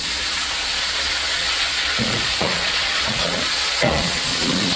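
Food sizzling in hot oil in a pan, starting suddenly and holding steady.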